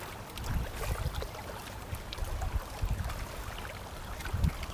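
Wind rumbling on the microphone in uneven gusts.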